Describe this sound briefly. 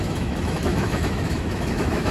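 Freight cars of a Union Pacific train, covered hoppers and refrigerated boxcars, rolling past with a steady rumble and wheels clicking over rail joints.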